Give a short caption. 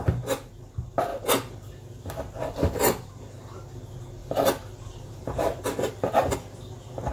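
Kitchen knife cutting a folded sheet of fresh noodle dough into strips on a hard countertop.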